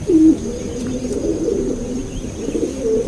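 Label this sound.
pigeon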